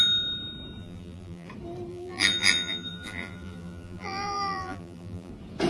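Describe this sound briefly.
A Russian Blue cat paws a service bell: four dings in quick succession.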